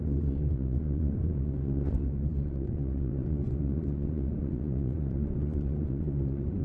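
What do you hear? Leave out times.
Steady low rumble of a car driving at a constant pace: engine and tyre noise heard from inside the cabin.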